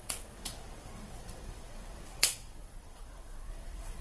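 Three sharp claps or slaps of hands striking together, two light ones in the first second and a louder one about two and a half seconds in, over a low steady hum.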